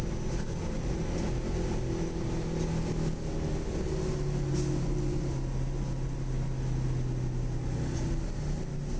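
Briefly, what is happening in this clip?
Zhong Tong LCK6107H coach's engine and drivetrain heard from inside the passenger cabin while the coach drives.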